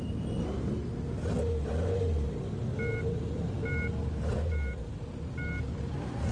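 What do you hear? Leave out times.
Engines and exhausts of lowered cars rumbling as they creep past at low speed, swelling louder a few times.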